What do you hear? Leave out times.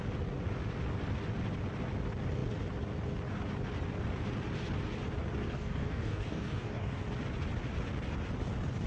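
Motorcycles running flat out at highway speed, heard from on board as a loud, steady rush of wind on the microphone with engine drone underneath.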